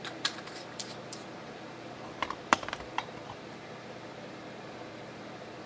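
Small plastic makeup items being handled and set down: a scattering of about ten short clicks and taps, the sharpest just after the start and about two and a half seconds in.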